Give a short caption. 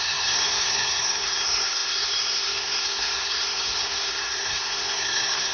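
Cordless drill spinning a wire wheel brush against the steel face of a Mazda RX8 front wheel bearing hub, scrubbing off rust and grime.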